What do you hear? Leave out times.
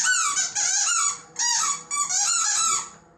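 A rubber squeaky toy being chewed by a French bulldog puppy.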